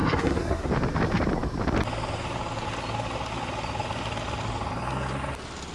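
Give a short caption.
Bass boat's outboard motor running at speed, with wind buffeting the microphone.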